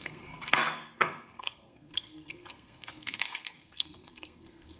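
Close-up eating sounds from a seafood boil: wet chewing and mouth clicks, with sauce-covered food being squished and pulled apart by hand. A short louder rush of noise comes about a second in, and a flurry of wet clicks follows around three seconds in.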